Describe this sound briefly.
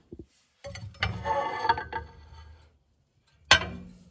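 Microwave oven running with a steady hum.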